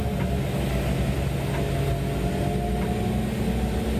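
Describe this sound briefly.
Mining haul truck's diesel engine running steadily under way, heard from inside the cab, a deep continuous drone.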